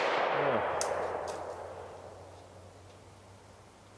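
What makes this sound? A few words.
rifle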